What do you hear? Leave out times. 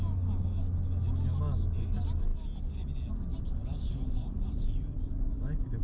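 Car driving along a road, heard from inside the cabin: steady engine and road rumble.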